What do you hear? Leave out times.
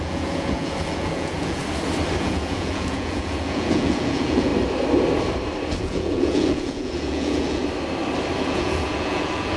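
A32 light-rail tram running on the track, heard from inside at the front: a steady low rumble of wheels on rail, with faint whining tones that drift slowly in pitch.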